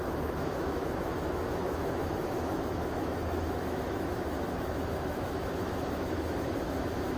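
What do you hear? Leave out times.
Rubber-tyred MR-73 Montreal Metro train running at steady speed through a tunnel, heard from inside the car: a loud, even running noise, mostly low in pitch, with no stops or sudden changes.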